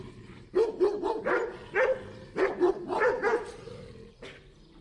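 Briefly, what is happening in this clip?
A dog barking in quick runs of several barks, with short pauses between the runs.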